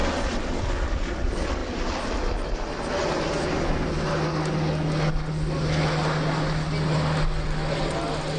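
F-15J fighter's twin F100 turbofan jet engines running, a steady loud rumble and roar; a steady low hum joins about halfway in.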